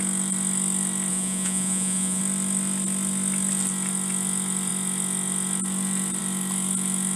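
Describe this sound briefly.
Two small scratch-built oscillating-cylinder ('wobbler') model steam engines running steadily on live steam, with a steady high hiss and a low hum.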